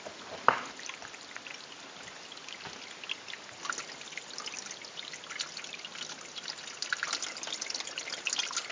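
Spring water trickling and splashing among rocks into a plastic bottle held under the flow, growing louder from about four seconds in. A single sharp click comes under a second in.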